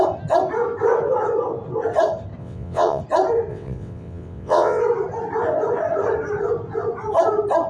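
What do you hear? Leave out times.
Dogs in a shelter kennel block barking over and over in quick succession.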